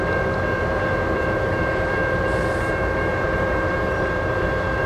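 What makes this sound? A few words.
crossing bell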